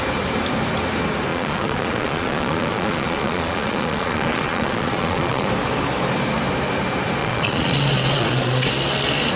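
Small 12 V DC motor of a homemade mini drill press running with a steady high whine. About seven and a half seconds in, a louder rough hiss lasting about two seconds as the bit drills into a thin wooden stick.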